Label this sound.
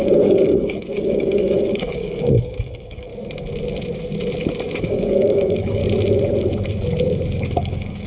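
water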